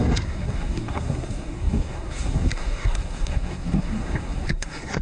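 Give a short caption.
Wind buffeting a GoPro's microphone as a snowboarder rides downhill: a steady deep rush, with the board sliding and scraping over the snow.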